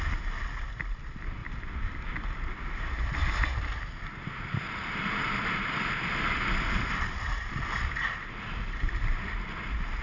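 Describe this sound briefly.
Skis sliding and scraping over packed snow on a downhill run, a steady hiss that swells and fades, with wind rushing over the microphone.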